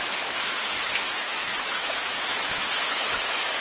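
Heavy rain pouring down outside, a steady even hiss that is really coming down.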